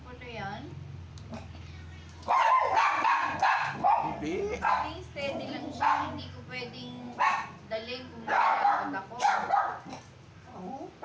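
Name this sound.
dog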